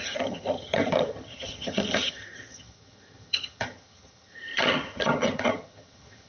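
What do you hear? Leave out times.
Hand tools clinking and scraping on metal as a wrench tightens the fuel-line fittings at the motorcycle's petcocks. The sound comes in irregular bursts.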